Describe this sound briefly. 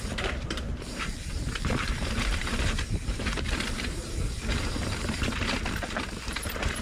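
Steel hardtail mountain bike descending a rough, bumpy trail: a steady rushing hiss from tyres and moving air, broken by constant irregular clatter and knocks as the wheels hit rocks and roots and the frame and chain rattle.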